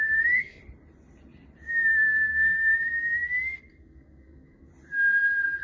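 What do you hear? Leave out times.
A person whistling long, steady, high notes, each ending in a quick upward slide, repeated with short pauses between them.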